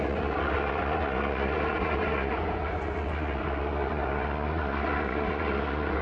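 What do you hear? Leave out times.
A helicopter flying over, its rotor and engine a steady drone that swells and fades a little in loudness.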